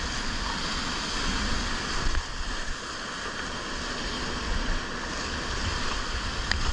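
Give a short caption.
River rapids rushing, a loud, steady wash of churning whitewater, with low, uneven buffeting on the microphone.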